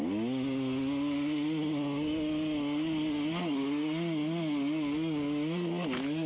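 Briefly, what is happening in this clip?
Enduro dirt bike engine revving up and down under load while riding and climbing a steep forest slope.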